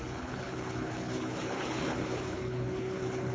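A steady engine drone that holds one pitch throughout, over a wash of wind and water noise on the microphone.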